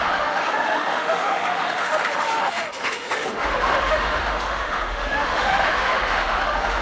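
People laughing, the laughter changing with a cut about three and a half seconds in.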